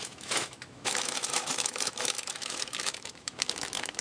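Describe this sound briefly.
Clear plastic bags crinkling as bagged plastic model-kit runners are handled and turned over, in irregular bouts with short pauses between them.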